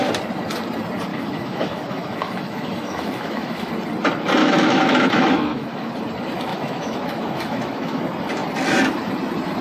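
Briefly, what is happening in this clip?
Pickup truck engine running close by as it backs a boat trailer down a ramp.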